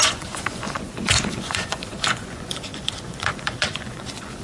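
Plastic seven-day pill organizer being handled, its snap-shut compartment lids clicking: a string of sharp plastic clicks, the loudest about a second in.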